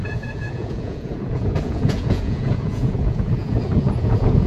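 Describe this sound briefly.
Yesvantpur–Puri Garib Rath Express rolling along, heard from on board: a steady rumble of wheels on rails with scattered clicks of the rail joints.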